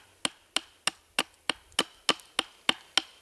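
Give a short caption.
Large knife chopping into a peeled fir stick braced on a stump.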